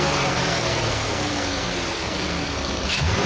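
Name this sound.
car engine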